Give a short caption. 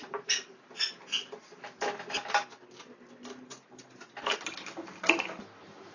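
Hand tools and small metal engine parts clinking and tapping against each other, irregularly, while a Honda CBR250 (MC22) engine is taken apart.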